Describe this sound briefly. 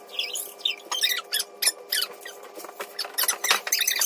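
Close-up eating sounds: chewing with many small wet mouth clicks and smacks, scattered irregularly, over a faint steady hum.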